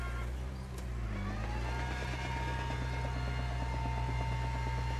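Komatsu D31P crawler bulldozer's diesel engine running steadily. It dips briefly about a second in, then rises in pitch to a higher steady speed and holds there.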